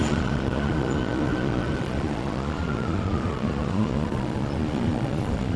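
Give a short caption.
Emergency vehicle siren wailing over steady city traffic.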